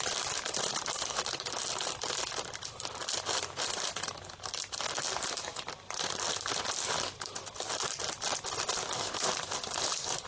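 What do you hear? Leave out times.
Plastic bag of shredded lettuce crinkling and rustling as a hand rummages in it and pulls lettuce out.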